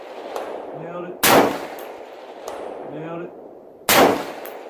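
Two rifle shots from an AR-15 in .223 Wylde, about 1.4 s and 3.9 s in, each ringing out and fading over about a second. Between them comes a fainter, short metallic ring, the sound of a bullet striking a steel target downrange.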